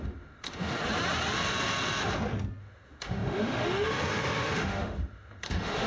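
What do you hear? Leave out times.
A lathe's 5 hp three-phase motor on a Delta variable frequency drive is started and stopped several times.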